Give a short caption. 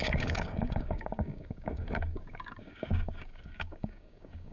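Muffled underwater noise picked up by a camera in a waterproof housing: water rushing past and scattered knocks and clicks against the housing.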